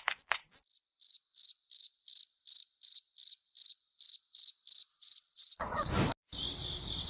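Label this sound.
cricket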